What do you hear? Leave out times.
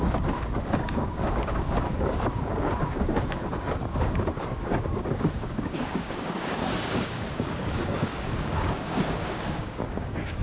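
Strong wind buffeting an action-camera microphone, with water rushing and splashing, as on a windsurf board under sail.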